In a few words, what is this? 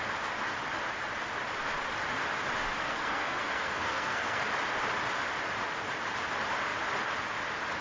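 rain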